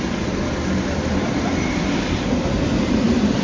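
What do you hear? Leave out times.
Steady running noise of a motor vehicle, a low hum held without a break.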